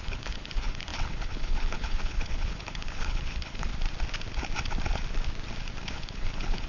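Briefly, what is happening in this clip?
Mountain bike ridden fast over a dirt trail: a constant low rumble from tyres and bumps, with irregular sharp clicks and rattles from the bike and loose gravel.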